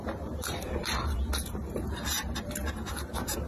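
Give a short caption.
Close-miked eating sounds of a crumb-crusted fried bread roll being bitten and chewed: many sharp, irregular mouth clicks and crunches.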